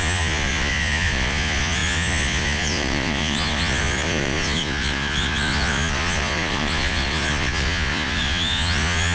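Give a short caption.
Radio-controlled car driving laps, heard from a camera mounted on the car. Its motor whines, rising and falling in pitch again and again as it speeds up and slows, over a steady rumble.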